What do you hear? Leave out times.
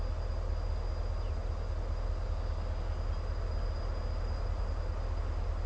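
Steady low rumble of a slow-moving freight train, heard from on board, with a faint steady high-pitched whine.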